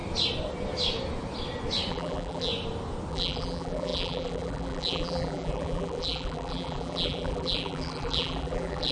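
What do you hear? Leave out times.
A bird chirping.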